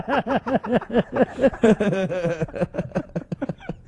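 Men laughing hard together, a quick run of ha-ha pulses that thins out over the last second or so.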